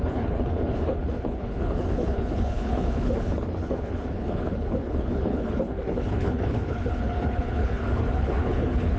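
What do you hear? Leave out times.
Toei 5300 series train (Mitsubishi GTO-VVVF) running steadily along the line, heard from inside the car: a constant rumble of wheels on rail with some clatter and faint steady hum tones.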